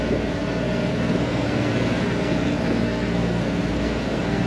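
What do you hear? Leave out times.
A boat's engine running steadily under way, a constant drone with the rush of water and wind over the hull.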